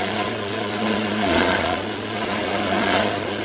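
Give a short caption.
Draper vertical bandsaw running with a steady hum, its blade cutting through a metal motorcycle inlet manifold.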